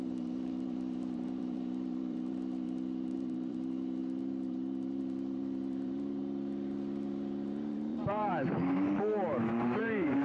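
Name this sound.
airplane engine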